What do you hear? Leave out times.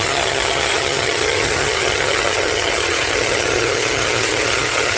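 Battery reciprocating saw with a 12-inch Diablo blade cutting the crown (the winding end-turns) off an electric motor stator.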